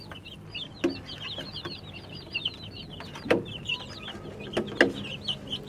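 A flock of baby chicks peeping constantly, many short high chirps overlapping. A few sharp taps cut through, the loudest about five seconds in.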